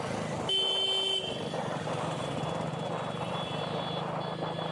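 Steady engine and road noise from riding a motorcycle through town traffic. A horn sounds briefly, for under a second, about a second in.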